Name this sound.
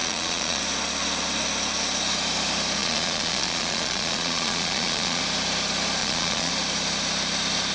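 sawmill engine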